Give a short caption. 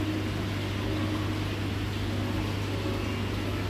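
Aquarium air pump running with a steady low hum, under a constant hiss.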